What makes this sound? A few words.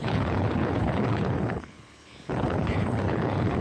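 wind noise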